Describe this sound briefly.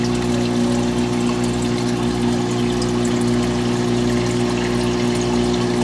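Saltwater aquarium running: the steady hum of its water pumps over a constant trickle and splash of circulating water.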